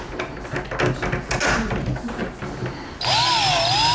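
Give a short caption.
Cordless drill-driver driving the screws of a door lever handle and lock.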